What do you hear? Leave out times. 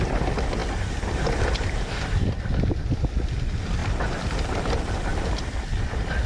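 Wind buffeting the microphone while a mountain bike rolls fast over a dirt trail, its tyres crunching and the bike rattling and knocking over bumps.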